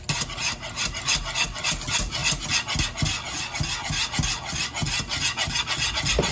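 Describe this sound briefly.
Wire whisk scraping rapidly around the bottom and sides of a metal pot, stirring a creamy milk sauce.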